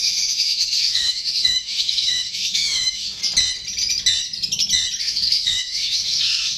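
Many small cage birds chirping and chattering together, a dense high twittering without a break.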